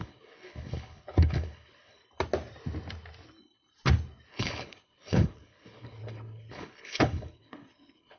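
Handling noise from a phone: a string of knocks and thumps with rubbing against the microphone, the sharpest about three and a half and five seconds in.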